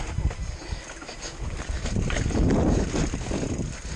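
Mountain bike rolling over loose rock with rattles and knocks, while wind rumbles on the camera microphone. The rumble is heaviest about two and a half to three seconds in.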